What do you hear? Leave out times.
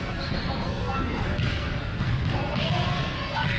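Ambience of a busy indoor sports hall with hardwood courts.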